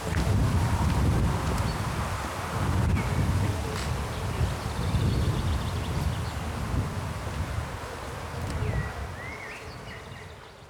Kornik, arboretum at the castle - at the path through arboretum
bells from a nearby church. a faint shreds of megaphone voice carried by the wind from a great distance. birds chirping away.
Kórnik, Poland, 4 May 2014